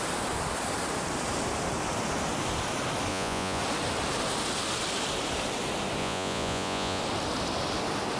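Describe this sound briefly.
Ocean surf breaking and rushing around pier pilings, mixed with wind buffeting the microphone in a steady, loud rush.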